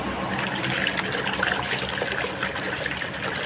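Muddy water sloshing and splashing in a plastic basin as a hand swishes and scrubs a toy figure around in it, a continuous run of small irregular splashes.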